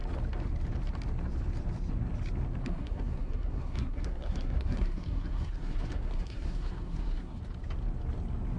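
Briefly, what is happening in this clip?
A vehicle driving on an unplowed snow-covered dirt road: a steady, loud rumble of tyres and road noise with a dense patter of small ticks and crackles.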